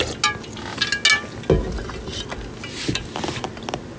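Ice cubes clinking against the sides of a thin aluminium pot as a drink is taken from it, with a few small knocks of the pot. The clinks come as scattered, faint, sharp ticks.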